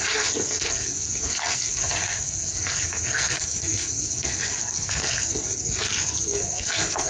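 A bare hand mixing raw chicken pieces with masala in a stainless steel plate: faint, irregular squelches and taps of the meat against the metal.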